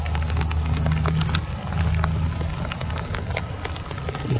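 Light drizzle: scattered raindrops ticking sharply and irregularly on gear close to the microphone, over a faint hiss and a low steady hum.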